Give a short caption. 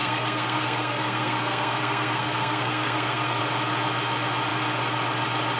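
Grizzly G0776 gunsmithing lathe running steadily, a constant motor-and-gear hum, while the cutting tool turns down the sleeve pressed into a cast iron pulley.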